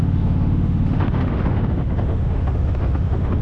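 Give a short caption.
Motorcycle engine running steadily while riding, a low even drone.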